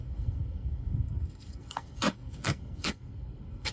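Five short, sharp clicks in the second half, from fingers picking at the end of a roll of duct tape to lift it free, over a low rumbling noise in the first second and a half.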